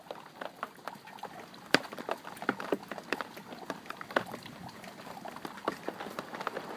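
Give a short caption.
Rain falling and dripping, with many separate drops ticking sharply on hard surfaces.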